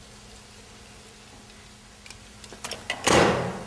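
A steam-filled pop can implodes with one sudden loud crunch about three seconds in, after a few faint clicks. Condensation of the steam inside drops the pressure, and the air outside crushes the can.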